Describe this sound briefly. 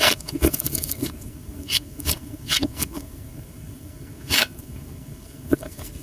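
Lego bricks and plates clicking and scraping as they are handled and pressed on and off a Lego car model: a string of sharp plastic clicks.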